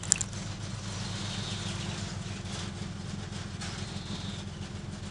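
A small tit bathing in a shallow bird bath, fluttering and splashing the water, over a low steady hum. A sharp, high double click about half a second in is the loudest sound.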